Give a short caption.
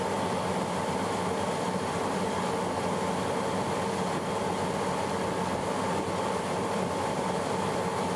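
Refrigeration condensing unit running steadily with its 5 hp Copeland compressor pumping down against a shut suction valve, a constant mechanical hum with a fixed tone. The compressor is pulling the low side down poorly, which the owner puts down to bad valves.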